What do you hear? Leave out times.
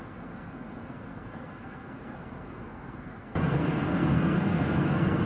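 Steady car noise heard from inside the cabin.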